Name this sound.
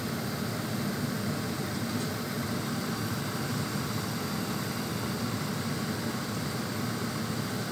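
frying pan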